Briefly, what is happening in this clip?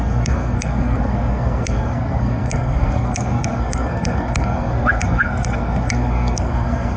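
Chickens foraging in grass.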